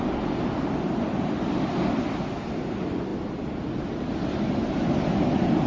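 Rough sea and wind: waves surging in a steady rush, growing louder over the last couple of seconds.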